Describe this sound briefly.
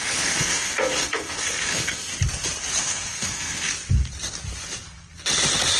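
Small battery-powered handheld mini chainsaw cutting through brush.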